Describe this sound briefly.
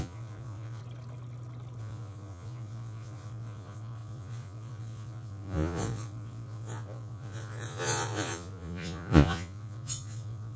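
Dishes and utensils clinking and knocking against a stainless steel cooking pot, as a handful of scattered sharp clinks with a couple of short clattering stretches later on, over a steady low hum.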